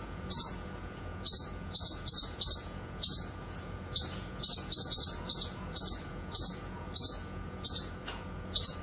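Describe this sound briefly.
Cucak kinoy (blue-masked leafbird) singing vigorously: fast trains of short, very high chirps broken by brief pauses, over a faint steady hum.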